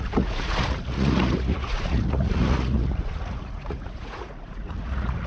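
Wind buffeting the microphone, with water splashing and sloshing beside a kayak hull in uneven bursts; it eases briefly about four seconds in.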